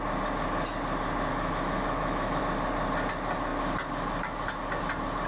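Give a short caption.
Stick (arc) welding set running with a steady electrical hum.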